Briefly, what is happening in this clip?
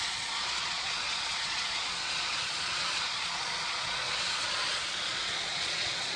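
Pressure-washer wand spraying a jet of water onto a tile floor: a loud, steady hiss of spray striking the tiles.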